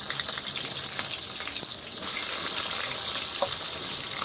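Chopped onion sizzling in hot vegetable oil with panch phoron in a metal wok, stirred with a spatula; the sizzle gets louder about two seconds in.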